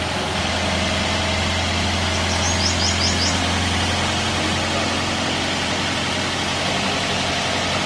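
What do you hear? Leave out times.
Freshly fitted replacement engine in a Toyota Corolla GLi, a four-cylinder petrol engine, running.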